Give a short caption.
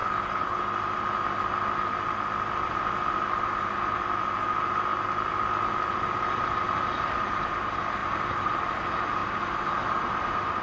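Genuine Buddy 125 scooter's single-cylinder four-stroke engine running steadily at a constant cruising speed, a steady drone with a high steady tone, over the rush of wind and road noise.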